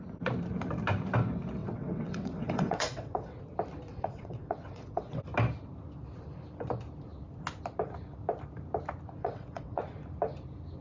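Wooden spatula knocking and scraping against a stainless steel pot while stirring a thick, cooked-down sweet corn pudding batter. The knocks come unevenly at first, the loudest about three seconds in, then quicker and more regular in the second half.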